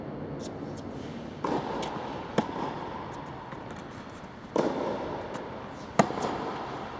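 Tennis rally on an indoor court: sharp cracks of racket strikes on the ball, the two loudest about two seconds in and near six seconds in, with fainter hits and ball bounces between, echoing under the dome.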